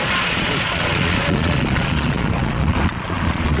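Electric RC monohull racing boat running fast across a lake at a distance, a steady wash of motor and water noise with no clear pitch.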